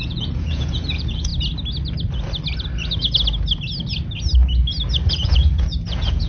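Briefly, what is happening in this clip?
A small flock of baby chicks peeping without a break, a dense stream of short, high, downward-sweeping chirps. Now and then a short knock sounds as they peck feed from a plastic plate, over a low rumble.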